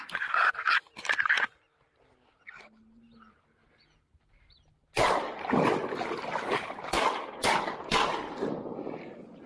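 Shotguns firing a quick volley at incoming ducks: a sudden loud blast about five seconds in, then several more shots over the next three seconds. A few short noises come in the first two seconds, before a quiet gap.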